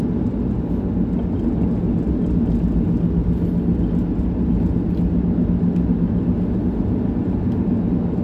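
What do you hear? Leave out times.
Steady low rumble of a car on the move, heard from inside the cabin.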